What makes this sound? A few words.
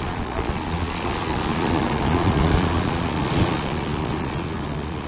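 ocean waves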